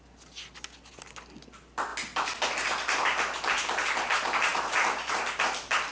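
Audience applauding: a few scattered claps at first, building into steady clapping about two seconds in, then tapering off near the end.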